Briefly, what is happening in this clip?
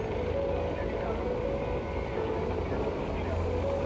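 Steady vehicle noise with indistinct voices.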